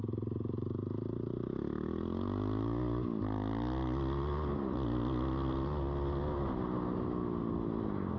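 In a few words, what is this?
ATV engine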